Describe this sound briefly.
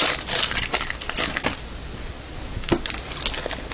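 Foil wrappers of Panini Prism Quick Pitch baseball card packs being torn open and crinkled by hand: a run of irregular crackles.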